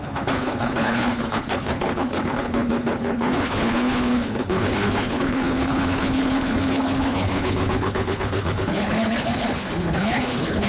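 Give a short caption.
Modified cars pulling away one after another, engines revving up and down.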